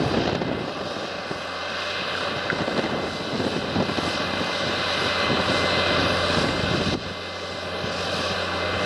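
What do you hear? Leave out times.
Fendt 936 Vario tractor's six-cylinder diesel engine running under load as it pulls a nine-furrow Lemken plough through the soil.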